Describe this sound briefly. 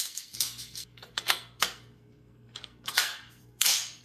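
STS K1A airsoft rifle firing single shots, each a sharp crack: a scattered few early on.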